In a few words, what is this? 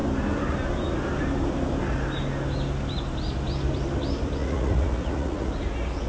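dog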